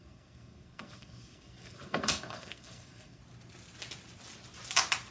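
Metal embroidery frames and their plastic packaging being handled: rustling plastic with several sharp clicks and knocks. The loudest comes about two seconds in, and a quick cluster comes near the end.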